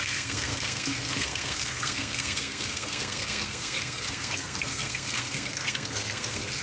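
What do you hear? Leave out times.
Kitchen tap running steadily into a stainless steel sink, the stream splashing over hands as they are rubbed and rinsed under it.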